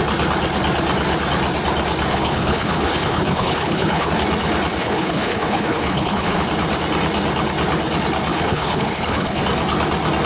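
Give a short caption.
Sawmill saw machine running steadily and loudly.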